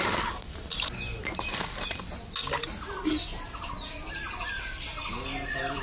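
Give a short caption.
Water splashing as cut brinjal pieces are washed by hand in a pot, with a few sharp clicks.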